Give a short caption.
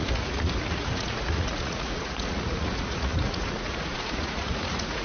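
Steady rain falling, an even hiss with many scattered drop ticks.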